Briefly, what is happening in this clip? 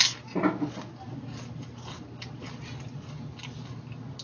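A person biting into and chewing a balut, a boiled fertilised duck egg.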